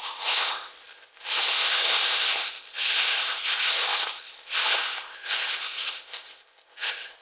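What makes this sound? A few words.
dry pods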